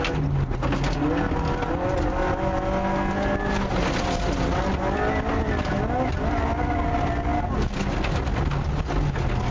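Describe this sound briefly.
Ford Escort Mk2 rally car's engine heard from inside the cabin at full stage pace, its pitch climbing and falling again several times with gear changes and lifts, over the constant noise of the tyres on gravel.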